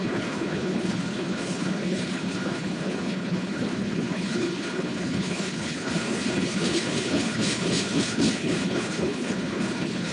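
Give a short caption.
Freight train of covered hopper cars rolling steadily past, steel wheels clicking over the rail joints.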